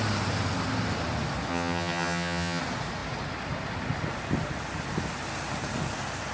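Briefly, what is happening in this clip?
Engine of a box truck stuck in a snowbank, running with its speed rising and falling, over steady city traffic noise.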